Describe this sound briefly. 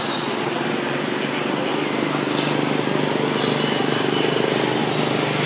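Outdoor ambience.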